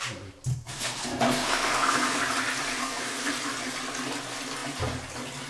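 Toilet flushed with the push button on its cistern lid: a few clicks, then water rushing from the tank into the bowl, loudest at first and slowly easing off.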